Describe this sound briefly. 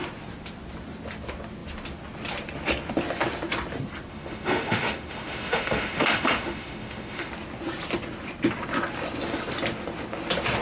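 Hands packing items into a large denim tote bag: irregular rustling of the fabric and items, with scattered clicks and light knocks as things are set inside.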